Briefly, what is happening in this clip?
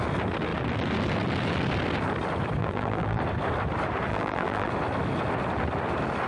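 Steady rush of wind on the microphone of a motorcycle riding at road speed, with vehicle engine and road noise underneath.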